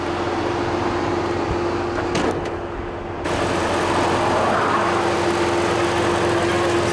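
A car running, with a steady engine-and-road rumble and a held hum, and a single sharp click about two seconds in. Partway through the sound turns suddenly brighter and a little louder.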